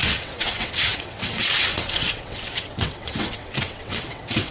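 Hands kneading a ball of egg pasta dough on parchment paper over a wooden table: irregular soft thumps as the dough is pressed and pushed, with brief rustles of the paper.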